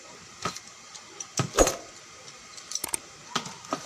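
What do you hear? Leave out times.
A metal tool clicking and knocking against a ceiling fan's shaft and ball bearing as the jammed bearing is worked off, about half a dozen sharp knocks.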